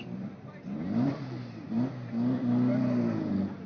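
Air-cooled flat-four engine of a VW bay-window bus revved hard for a burnout: two short rising revs, then a longer one held for over a second before it drops away near the end.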